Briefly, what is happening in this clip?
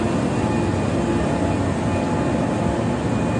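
Electric commuter train standing at the platform, its onboard equipment giving a steady hum.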